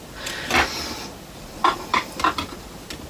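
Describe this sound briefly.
A few soft, separate clicks and taps as thin metal cutting dies and a clear acrylic cutting plate are handled and pushed into the entrance of a manual die-cutting machine.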